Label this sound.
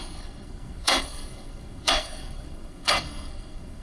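clock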